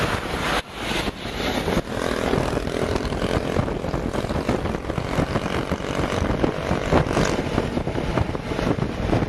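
Motorbike under way at steady speed: the engine drones while wind rushes over the microphone.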